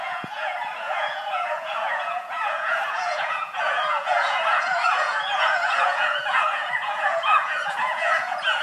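A pack of rabbit dogs giving tongue together on a rabbit's trail: many overlapping baying voices in one unbroken chorus.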